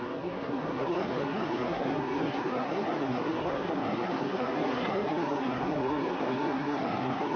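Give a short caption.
Shallow river water running steadily over rocks, an even rushing noise that holds without a break.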